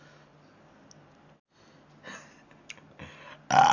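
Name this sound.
human voice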